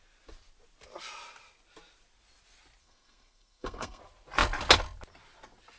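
Knocks and clunks of an old VW Westfalia swing-out table top being fitted onto its metal swing-out leg and locking bracket: a few light knocks and a faint scrape in the first two seconds, then a cluster of loud clunks about four seconds in as the table goes onto the mount.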